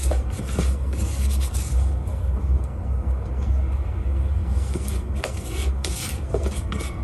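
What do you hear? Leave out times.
Silicone spatula scraping sauce out of a mixing bowl and pushing cauliflower florets across a non-stick dehydrator sheet, in short irregular rubbing strokes, over a low steady hum.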